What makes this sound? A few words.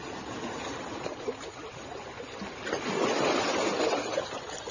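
sea waves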